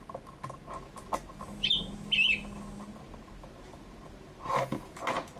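Light clicks and taps of small screws and brass standoffs being handled and fitted into an acrylic LCD bracket, with a busier run of clicks near the end. About two seconds in come two short high chirps, half a second apart, each falling in pitch.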